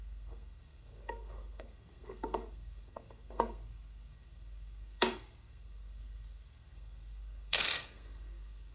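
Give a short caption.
Magnetic rods and steel balls of a magnetic construction set snapping and clicking together as a structure is assembled by hand.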